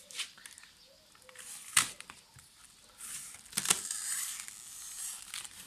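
Cardboard shipping box being pulled open by hand: packing tape and cardboard tearing, with three sharp snaps and a longer ripping sound from about three seconds in.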